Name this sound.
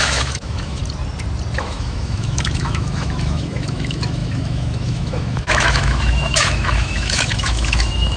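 pouring water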